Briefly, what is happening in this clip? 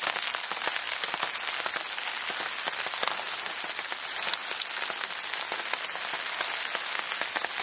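Steady rain falling, with many individual drops heard as fine ticks.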